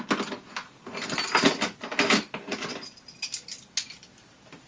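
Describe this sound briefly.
Hand work on a car's plastic cowl air-intake grille under the bonnet: scattered clicks and knocks of plastic and tool.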